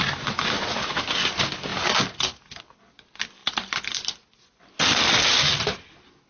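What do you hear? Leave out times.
Zipper on a fabric gimbal carrying bag being unzipped in long rasping pulls.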